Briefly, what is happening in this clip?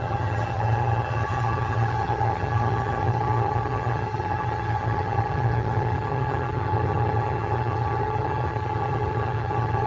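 GM-5000 Plus screw oil press running while pressing safflower seed for oil.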